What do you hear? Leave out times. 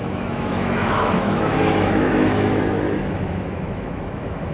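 Boeing 777 airliner's jet engines running at low power as it taxis.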